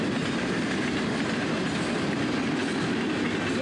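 Florida East Coast Railway freight train passing close by, its lumber flatcars and double-stack container well cars giving a loud, steady rolling noise of steel wheels on rail.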